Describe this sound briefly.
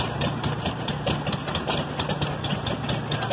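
Antique engine idling with a steady low hum, with sharp clicks scattered irregularly through it.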